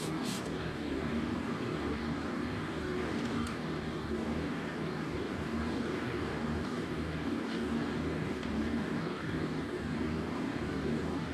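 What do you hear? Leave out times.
Bench belt sander running with a thin wooden strip pressed against its belt: a steady whine over sanding hiss.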